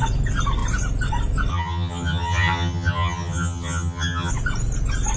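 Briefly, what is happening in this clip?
African wild dogs twittering: a dense run of short, high chirping calls from the pack as it harries a sable antelope.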